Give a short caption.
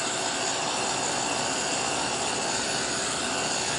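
Handheld electric heat gun blowing hot air steadily, a constant airy hiss, as it dries a damp print on fabric.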